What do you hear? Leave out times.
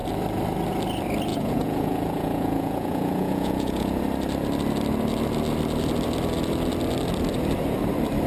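Rental go-kart engine running flat out around a track, its pitch rising and falling as the kart slows for corners and accelerates out of them. It is heard close up from a camera mounted on the kart's own fairing.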